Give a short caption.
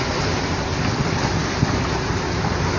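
Motor yacht under way: a steady low engine drone mixed with rushing water from the wake and wind buffeting the microphone.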